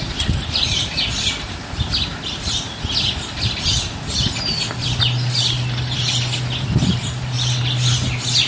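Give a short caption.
Many small birds chirping continuously in the background.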